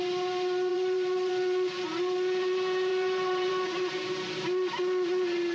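Steam locomotive whistle blowing one long, steady note, with a few brief dips in pitch where it is feathered, over the noise of the working train.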